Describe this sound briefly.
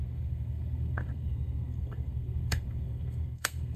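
Small metal handle fittings on a leather handbag clicking and tapping as the ends of a replacement strap handle are worked into place.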